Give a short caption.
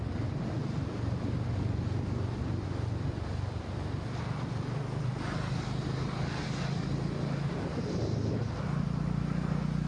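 Honda H'ness CB350's single-cylinder engine running steadily at cruising speed, with wind rushing over the microphone.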